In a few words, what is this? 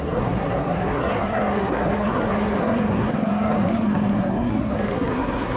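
helicopter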